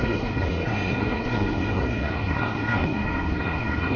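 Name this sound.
freight train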